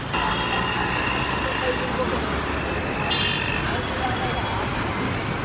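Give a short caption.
Busy street traffic: motorbikes, scooters and auto-rickshaws running past, with several short horn toots and voices of people around.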